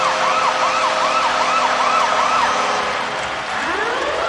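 Arena goal horn sounding together with a rapidly wailing siren effect over a cheering, clapping crowd, celebrating a home-team goal. The steady horn tones stop about three and a half seconds in, and a siren whoop rises toward the end.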